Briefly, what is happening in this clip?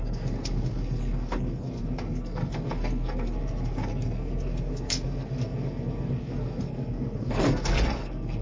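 Car cabin sound picked up by a dash cam while driving.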